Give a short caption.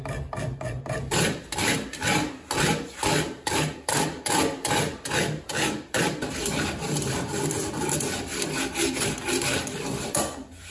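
Hand rasp and file cutting into a wooden axe handle of ash and walnut in quick, repeated strokes.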